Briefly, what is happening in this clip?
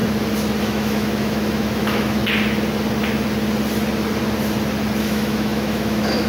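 Steady machine hum with a low drone.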